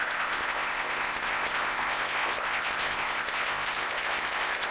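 Large audience applauding, the clapping building over the first second or so and then holding steady.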